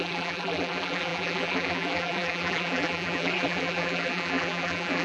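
River in full flood: fast, turbulent muddy water rushing with a steady, even noise.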